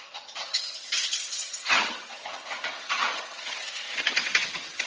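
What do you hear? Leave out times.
Clatter and rustling of belongings being handled and carried: a run of clicks and knocks.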